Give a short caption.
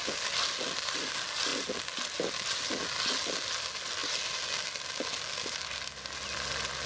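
Sliced shallots and dried red chillies frying in oil in a clay pot, a steady sizzling hiss with a spatula stirring and scraping through them.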